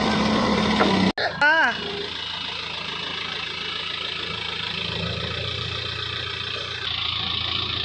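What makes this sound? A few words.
backhoe loader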